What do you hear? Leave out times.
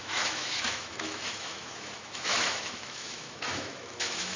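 Clear plastic bag crinkling and rustling in repeated bursts as it is handled around the scanner it wraps.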